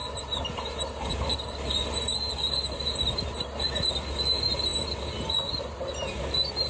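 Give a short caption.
Caterpillar D3K2 crawler dozer at work pushing a load of dirt and rock: its diesel engine runs steadily under load while the steel tracks squeal and clank.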